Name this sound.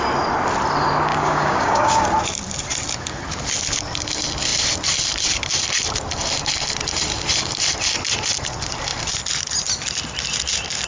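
dog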